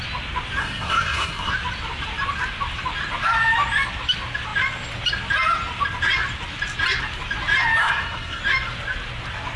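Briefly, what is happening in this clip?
A large flock of wild birds calling at once overhead.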